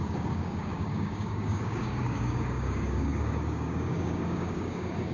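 Hino tanker truck's diesel engine running as the truck drives slowly along, a steady low engine note that cuts off suddenly near the end.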